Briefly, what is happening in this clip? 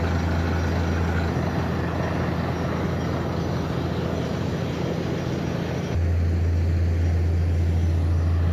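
Truck-mounted borewell drilling rig and its ELGi PG 1200S-330 diesel air compressor running steadily with a heavy drone, compressed air blasting dust and rock cuttings out of the bore as it drills.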